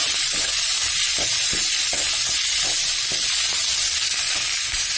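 Onion, tomato and spice masala sizzling in hot oil while it is fried down, with a spatula stirring through it in irregular strokes.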